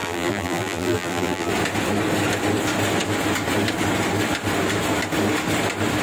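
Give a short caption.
Screw-type oil expeller running steadily under load: a constant mechanical drone with a dense, rapid clatter as the screw presses oilseed.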